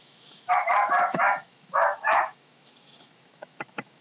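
A dog barking: a quick run of barks, then two more barks a moment later. A few sharp computer-keyboard key clicks follow near the end.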